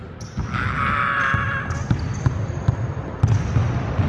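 Basketball being dribbled on a hardwood gym floor in repeated low bounces, with a high squeak lasting about a second that starts a little under a second in.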